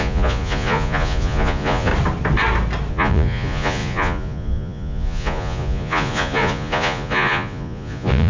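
Bedding rustling with irregular soft knocks and clicks as a person lies down and shifts on a pillow and sheets, quieter near the end.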